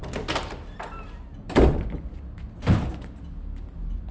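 Front door being opened and shut: two loud knocks about a second apart, the first the louder.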